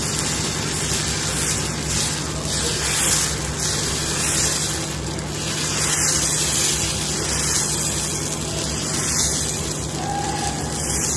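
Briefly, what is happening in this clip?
Dosa batter sizzling on a hot tawa while a ladle spreads it in circles, a steady hiss that swells unevenly with the ladle's strokes.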